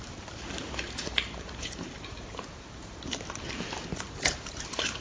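Dachshund chewing a treat taken from a hand, faint small crunches and clicks of her teeth, the loudest about four and a half seconds in.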